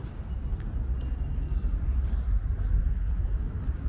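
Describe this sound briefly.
Outdoor city street ambience: a steady low rumble of road traffic.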